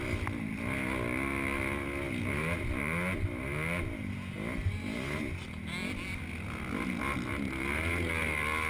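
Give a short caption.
Honda CRF250 motocross bike's single-cylinder four-stroke engine through a Yoshimura exhaust, racing hard: the revs climb and drop again and again with throttle and gear changes.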